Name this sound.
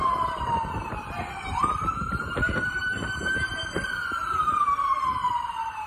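siren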